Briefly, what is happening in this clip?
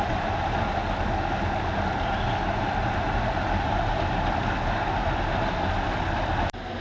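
Twin outboard motors on a Shark Cat boat running.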